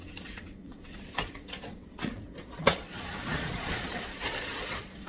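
Light paper and cardboard handling clicks, then clear plastic packaging wrap crinkling steadily as it is pulled out of a cardboard box, with a loud thump near the end.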